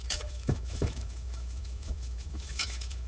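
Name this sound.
valve spring compressor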